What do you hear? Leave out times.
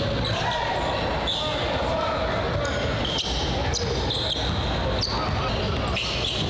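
Live basketball game sound in a large gym: a ball bouncing on the hardwood as it is dribbled, sneakers squeaking, and steady crowd chatter ringing around the hall.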